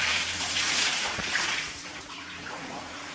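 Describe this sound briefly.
Interdab GV180 submersible pump jetting water out of its one-inch hose.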